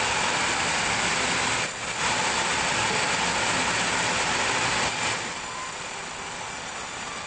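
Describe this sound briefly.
Sawmill saw slicing boards off a mud-caked meranti log with a high, steady whine.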